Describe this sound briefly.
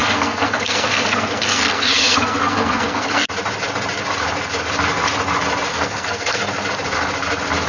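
A motor running steadily, with scattered sharp knocks over it.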